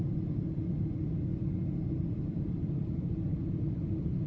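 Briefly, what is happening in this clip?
Steady drone of a Boeing 777-300ER's GE90 turbofan engines and rushing airflow, heard inside the cabin beside the engine.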